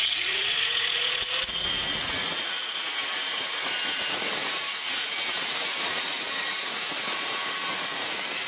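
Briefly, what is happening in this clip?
A 4.5-inch angle grinder with a diamond blade spins up and cuts a slit through a steel framing track, making a loud, steady grinding hiss.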